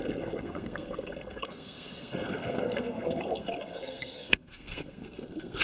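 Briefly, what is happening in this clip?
Scuba diver's regulator breathing heard underwater. Long gurgling runs of exhaled bubbles alternate with shorter hissing inhalations, with a few sharp clicks.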